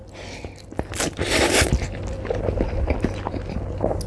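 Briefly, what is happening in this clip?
Close-miked eating sounds from a man's mouth taking in spicy ramen noodles.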